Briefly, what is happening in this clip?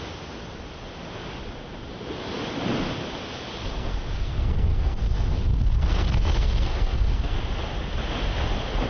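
Heavy hurricane swell breaking in repeated surges against a concrete sea wall, with churning white water washing between breakers.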